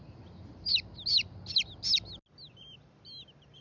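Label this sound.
chick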